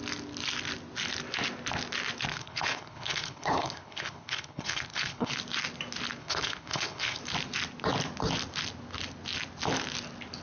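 Wooden spoon mixing rice, fried egg and seasoned minced meat in a bowl: repeated short scraping and knocking strokes, a few a second.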